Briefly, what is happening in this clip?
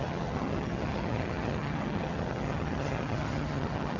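Enclosed autorack freight cars rolling past close by: a steady, loud rumble of steel wheels on the rails.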